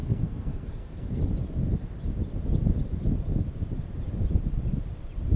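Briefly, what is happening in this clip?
Wind buffeting a body-worn action-camera microphone, a low rumble that swells and drops in uneven gusts, with faint bird chirps now and then.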